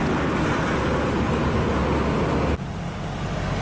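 A loaded Mitsubishi truck passing close by, its diesel engine and tyres loud and steady. The sound cuts off abruptly about three-quarters of the way through, giving way to quieter road traffic with a truck approaching.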